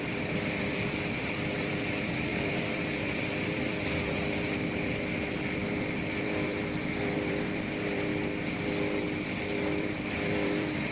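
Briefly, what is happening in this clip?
Twin-shaft copper wire shredder running steadily, its counter-rotating hooked cutters turning and chewing scrap wire, over a constant motor and gearbox hum.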